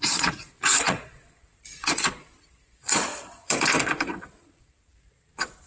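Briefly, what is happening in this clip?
Plastic exterior trim on a car's rear, a taillight and a mud guard, being handled and pressed into place.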